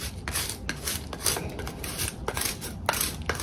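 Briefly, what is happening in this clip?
Parmigiano Reggiano being grated on a handheld metal grater.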